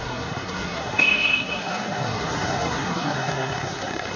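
Street traffic noise with motor vehicle engines running steadily, and a short high-pitched tone a little over a second in.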